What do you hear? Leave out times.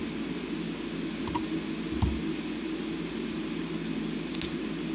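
Scattered clicks of a computer mouse and keyboard at irregular intervals, over a steady low hum in the room.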